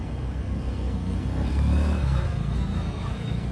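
Street traffic: a steady wash of road noise with a low engine rumble that swells about halfway through as a vehicle passes.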